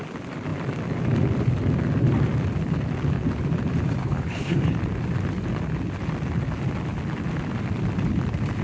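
Steady rain falling on a wet street. A low rumble swells about half a second in and carries on under it.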